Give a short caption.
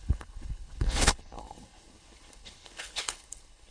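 A woman's stomach growling and gurgling.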